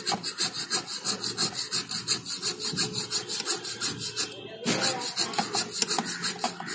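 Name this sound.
saw blade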